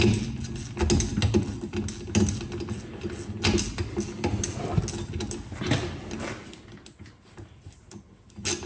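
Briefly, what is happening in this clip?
Socket ratchet clicking as a Torx T30 bolt holding a car's drum-brake wheel cylinder is worked loose.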